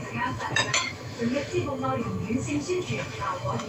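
A metal spoon clinks twice, sharp and short, against a ceramic bowl about a second in, over faint background voices.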